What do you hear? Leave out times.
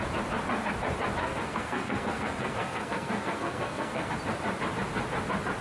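A steam train running, a fast, even rhythm of beats that swells and fades in loudness.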